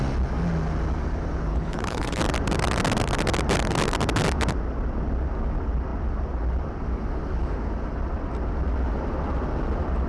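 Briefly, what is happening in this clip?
Road noise heard from inside a car cruising on a highway: a steady low rumble of engine and tyres.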